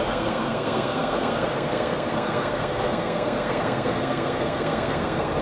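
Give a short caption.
Steady jet engine noise from a fighter aircraft in flight, holding an even level with no breaks.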